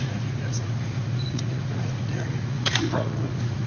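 Camera shutter clicks, several of them: a sharp one at the start, fainter ones in between and a quick double click about three seconds in, over a steady low hum in the hall.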